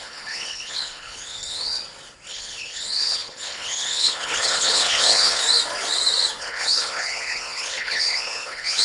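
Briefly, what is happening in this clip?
Brushless electric motor of a 1/14-scale RC short course truck (a 5900kv motor on a 2s LiPo) whining, its pitch rising and falling again and again with the throttle, with gear and tyre noise underneath.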